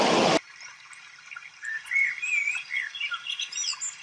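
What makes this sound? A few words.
river weir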